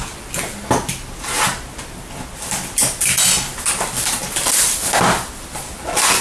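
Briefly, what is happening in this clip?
Hockey card pack wrappers being torn open and crinkled by hand, with cards shuffled and handled: a run of irregular crackling and rustling.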